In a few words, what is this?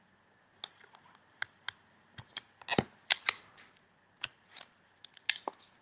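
paintball marker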